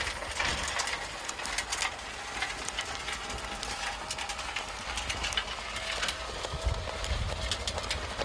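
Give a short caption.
Scale RC steel mining trommel running: its turning drum tumbles dirt and small stones, giving a continuous dense rattle and clatter over the hum of its small electric drive motors.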